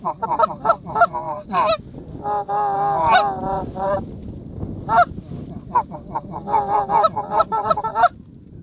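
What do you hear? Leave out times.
Goose calling in long, wavering runs.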